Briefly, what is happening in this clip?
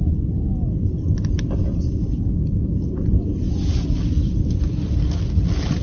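Steady low rumble of wind buffeting the microphone.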